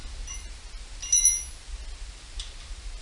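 Light metallic clicks of a hand wrench working a nut, with one short ringing clink about a second in, over a steady low hum.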